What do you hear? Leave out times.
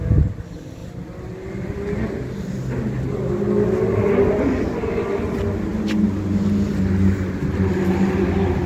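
A motor vehicle engine running and revving.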